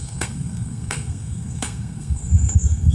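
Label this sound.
wood fire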